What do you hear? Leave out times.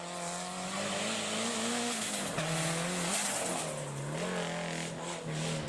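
Fiat Coupe Turbo race car's engine revving hard and easing off again and again as it accelerates, brakes and shifts through a slalom course.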